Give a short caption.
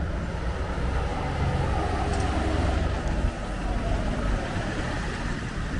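Street traffic rumble, with a motor vehicle passing close by.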